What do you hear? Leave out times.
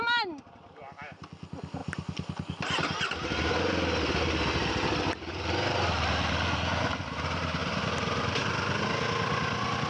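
Motorcycle engine idling steadily.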